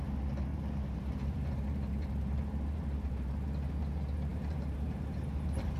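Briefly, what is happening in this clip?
Engine and road noise heard from inside a moving vehicle's cab.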